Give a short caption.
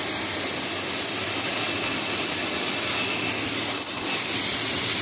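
Double-head cutting saw for uPVC window profiles running, with a loud, steady whine and hiss from its saw motors and blades.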